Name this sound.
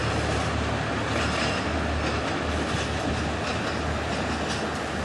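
level crossing, train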